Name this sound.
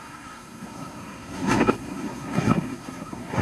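fishing reel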